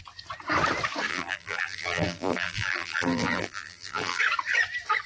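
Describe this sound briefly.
A flock of geese and ducks calling, with many short honks and calls overlapping in irregular bursts.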